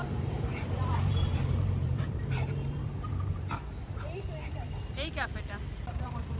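Street traffic: a vehicle engine running with a steady low hum, with scattered voices talking over it.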